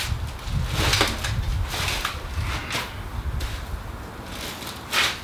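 Handling noise from a fat-tire electric bike being flipped upside down onto foam: a low rumble with several light knocks and rattles, and a last knock about five seconds in.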